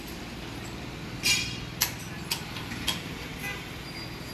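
A vehicle engine running with a steady low hum, with a few short, sharp clicks and chirps over it about one and a half seconds in, then every half second or so.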